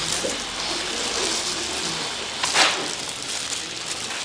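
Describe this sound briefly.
Food sizzling on a hot pan: a steady crackling hiss.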